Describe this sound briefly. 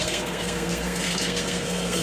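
Water running from the M7 railcar restroom's faucet into the sink, over the steady hum of the train car.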